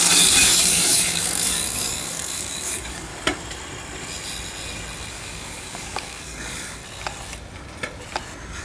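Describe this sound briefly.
A bicycle coasting by on its rear wheel: the tyre rolls on asphalt and the freewheel ticks.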